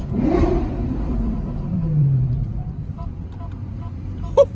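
Lamborghini engines slowing down. The revs fall, blip briefly about half a second in and drop again around two seconds, then several sharp exhaust pops crack out near the end as the cars come off the throttle.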